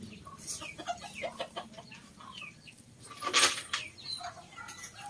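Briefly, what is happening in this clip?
Chickens clucking in the background, with many short quick chirps and repeated clucks throughout over a steady low hum.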